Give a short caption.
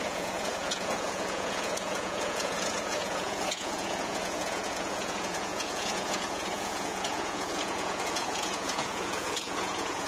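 Tractor-mounted reaper binder cutting wheat: a loud, steady mechanical clatter from the cutter bar and binding mechanism over the tractor engine running, with no pauses.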